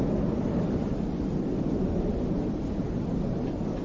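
Steady low rumbling noise outdoors, the sound of wind buffeting the microphone.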